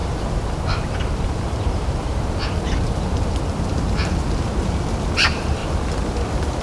Deponie, disposal site, Schönefeld, Deutschland - Populus tremula
European aspen, Espe, Zitterpappel, Populus tremula shaking in light wind, at the edge of a former disposal site. west german garbage was dropped on this east german landfill.
(Sony PCM D50)
Brandenburg, Deutschland, 13 November 2021